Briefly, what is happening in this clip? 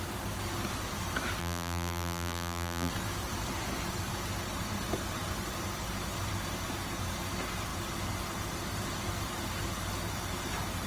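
Chicken and diced vegetables sizzling steadily in a saucepan as they are stirred, with a few light clicks of the spatula against the pan.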